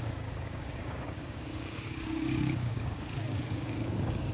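Motorcycle engine running as the bike rides along, with road noise; it gets louder about two and a half seconds in.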